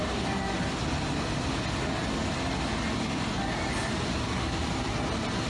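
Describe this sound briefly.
Steady industrial machine noise: a continuous hum and hiss that holds at an even level with no breaks.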